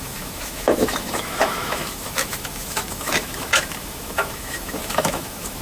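Scattered light clicks and taps of small parts being handled by hand, with one sharper knock about half a second in.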